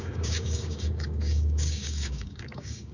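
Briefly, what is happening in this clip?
Glossy pages of a photobook being turned and handled, with many short paper rustles and scrapes.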